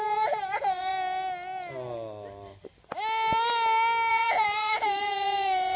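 Toddler girl crying in two long, high-pitched wails: the first trails off and drops in pitch about halfway, and after a quick breath the second is held steady to the end.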